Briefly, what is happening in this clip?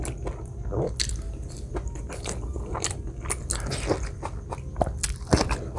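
Close-miked chewing and crunching of food, with many small irregular clicks and crackles throughout.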